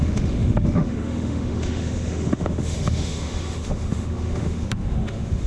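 Steady low engine drone, like an outboard motorboat running on the lake, with a few light knocks and rustles of handling, and a burst of hiss for a second or two near the middle.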